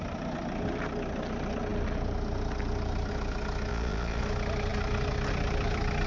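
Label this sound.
car engine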